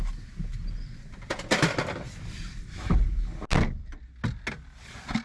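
Sharp knocks and clunks of hard plastic dashboard trim being handled in a car's cabin: a handful of separate knocks, the loudest about three and a half seconds in, with rustling between.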